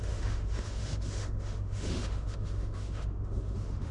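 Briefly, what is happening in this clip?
A 1 mm felt sheet being handled, smoothed and pressed into place.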